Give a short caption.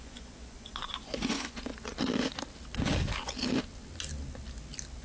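A person biting into and chewing a crisp round cookie close to the microphone.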